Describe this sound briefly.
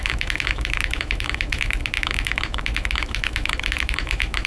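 Fast, continuous typing on a custom SPACE65 R3 mechanical keyboard with an FR4 plate, lubed and filmed 桃夭 (Taoyao) switches and GMK Modern Dolch keycaps.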